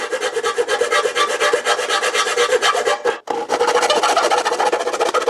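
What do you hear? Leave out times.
A 12-inch flat file rasping back and forth in a slot cut in a painted sheet-metal panel: steady, continuous filing strokes.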